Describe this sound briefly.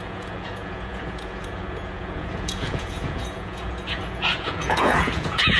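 Cat vocalising while chewing a piece of green vegetable held in a hand: a steady low growl-like sound.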